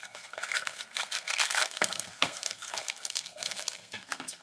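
Crinkling and rustling of a small cardboard blind box and the crinkly black wrapper inside as they are pulled open by hand, a dense run of irregular crackles.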